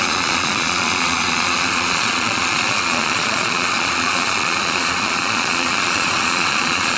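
Propane gas burner of a raku kiln running with a steady, even rushing hiss.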